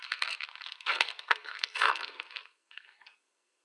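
Plastic wrapper of a hockey card pack crinkling and crackling as it is torn open and pulled off the cards, for about two and a half seconds, with a brief faint rustle after.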